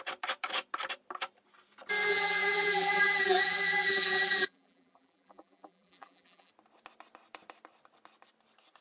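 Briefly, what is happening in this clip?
Woodworking shop sounds in quick succession.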